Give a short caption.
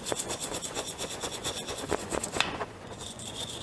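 A small brass-bristle brush scrubbing the wet, soapy pivot of a metal motorcycle rear brake lever to loosen caked-on dirt: faint, quick back-and-forth strokes in three bouts.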